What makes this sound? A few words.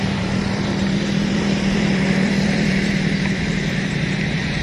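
engine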